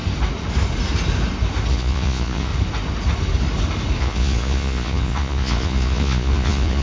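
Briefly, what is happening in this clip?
Slow-moving freight train of empty-looking DB Cargo open box wagons rolling past: a steady low rumble of wheels with irregular clicks and clunks over the rail joints.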